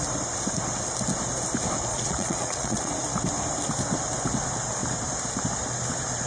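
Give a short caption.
Hoofbeats of a ridden horse cantering on grass.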